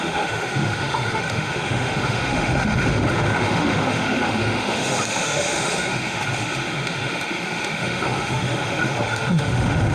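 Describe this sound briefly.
Underwater sound through a diving camera's housing: a scuba diver's regulator breathing.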